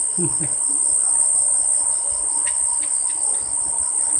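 Insects trilling: a steady, high-pitched shrill, with a second insect's evenly pulsing chirp a little lower beneath it.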